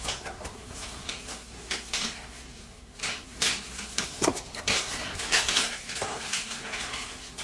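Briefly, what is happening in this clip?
Small hand tools and loose phone parts being handled on a workbench: irregular light clicks, taps and short scrapes.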